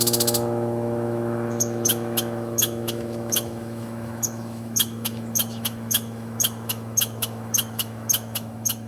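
American red squirrel giving a run of short, sharp chirps, about twenty of them irregularly spaced, starting about one and a half seconds in. Underneath, a low steady drone slowly fades away.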